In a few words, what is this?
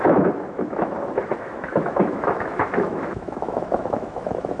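horse hooves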